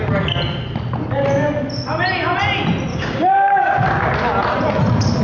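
A basketball being dribbled on a hardwood gym court, with sneakers squeaking and players' voices during live play, all ringing in a large gym. A louder, pitched, arching sound comes about three and a half seconds in.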